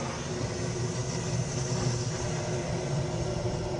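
Handheld butane blowtorch burning with a steady hiss, its flame held on lump charcoal to light it.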